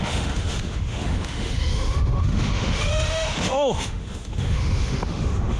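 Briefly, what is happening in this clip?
Traxxas XRT 8S electric RC truck driven hard over grass: its brushless motor whines up and down in pitch with each throttle burst, over a constant rush of tyre and drivetrain noise.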